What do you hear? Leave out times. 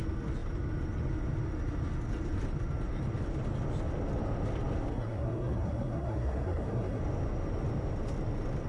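Cockpit noise of a Bombardier Challenger 350 jet: a loud, steady low rumble of its turbofan engines and the air rushing past, with faint whines that slowly fall in pitch as the engines wind down, and scattered light clicks.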